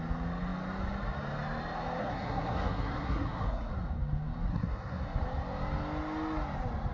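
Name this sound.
car burnout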